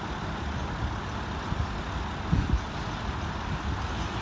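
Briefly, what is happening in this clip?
Railway level crossing warning bells ringing.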